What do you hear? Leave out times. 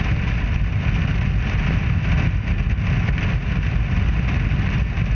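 Dirt modified race car's V8 engine running steadily on track, heard from the car's roof with air rushing over the microphone.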